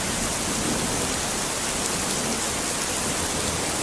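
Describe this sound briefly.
Steady rain falling, an even hiss with no distinct events.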